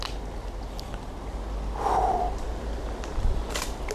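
Handling noise from a handheld camera: a few sharp clicks and knocks over a low rumble, with one short mid-pitched sound about one and a half seconds in.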